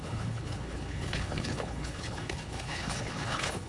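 Rottweiler puppies' paws tapping on a stone-tiled floor: a few light, scattered clicks over a low steady hum.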